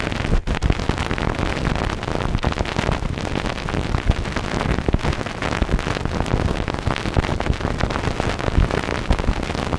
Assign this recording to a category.
Sound effects > Objects / House appliances